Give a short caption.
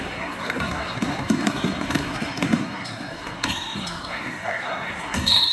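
A basketball bouncing and dribbling on a hardwood gym floor during play, echoing in a large gym, with players' and spectators' voices throughout.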